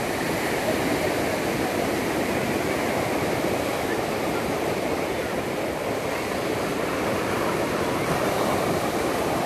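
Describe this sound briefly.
Small sea waves breaking and washing up a sandy beach.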